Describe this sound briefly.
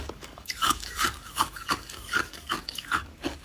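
Hard ice cubes being bitten and chewed: runs of quick, sharp crunches with a few short pauses between mouthfuls.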